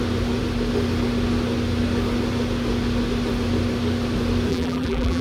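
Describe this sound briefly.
A big electric room fan running steadily: an even rush of air with a constant low motor hum.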